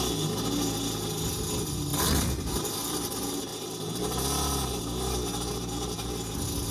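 Kawasaki KSRD reverse-bucket actuator on an Ultra 310 jet ski running in spells as it drives the reverse bucket up and down, with a clunk about one and a half seconds in. The bucket is cycling well with the newly fitted assist spring.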